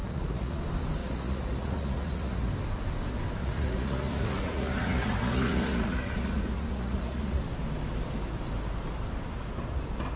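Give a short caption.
City street traffic: motor vehicles running and passing, with a steady low rumble.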